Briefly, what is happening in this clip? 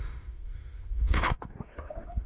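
Sea water sloshing and gurgling around a swimmer at the surface.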